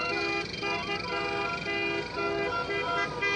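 Several vehicle horns honking together in quick repeated toots, in celebration; a tone that slides up and then slowly falls runs over them for a few seconds.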